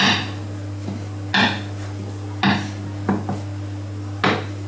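Plastic rolling pin knocking against a granite worktop while rolling dough out thin: about six sharp knocks, unevenly spaced, the first two the loudest.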